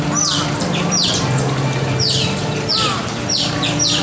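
Asian small-clawed otters chirping: a run of sharp, high-pitched calls, each falling in pitch, many coming in quick pairs.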